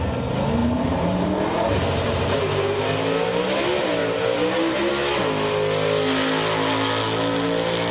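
Drag car's engine at full throttle, accelerating from the starting line down the strip. The revs climb and then drop sharply at each upshift, about one and a half, four and five seconds in, then hold a steady high drone until another drop near the end.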